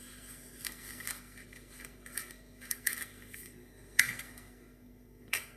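Light plastic clicks and rattles of Lego pieces being handled and pressed together, as the front blade assembly is fitted onto the snow groomer, with one sharper snap about four seconds in.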